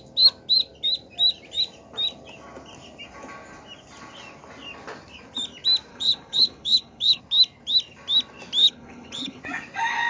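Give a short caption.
Newborn duckling peeping.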